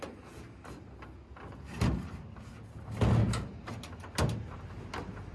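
Three dull thumps, the loudest about halfway through, with lighter knocks and rustling between, as the nylon cord tie-down over a fiberglass ladder in a metal pickup bed is hauled tight with a marlinspike.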